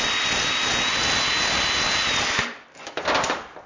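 Electric drill spinning a brake cylinder hone inside a U-joint yoke's bearing bore to clean up the machined surface: a steady whir with a thin high whine that cuts off about two and a half seconds in, followed by a few brief clacks.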